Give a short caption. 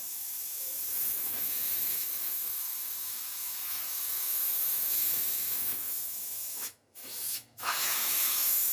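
Airbrush spraying paint in a steady hiss, cutting out briefly a few times as the trigger is released.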